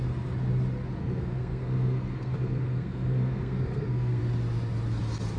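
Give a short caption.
Honda Civic's 1.8-litre R18 four-cylinder engine running through an aftermarket rear exhaust while driving, heard from inside the cabin over steady road noise.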